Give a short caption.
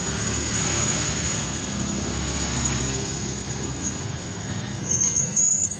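Street traffic: a steady rumble of passing cars and motorbikes.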